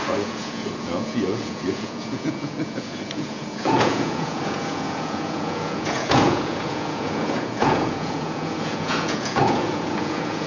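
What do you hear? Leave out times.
Electric dough sheeter running, its conveyor belts carrying a block of laminated puff pastry back and forth through the rollers.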